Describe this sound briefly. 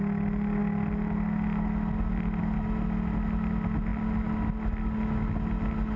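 A radio-controlled racing boat's motor running flat out, heard from on board, with the rush of water under the hull.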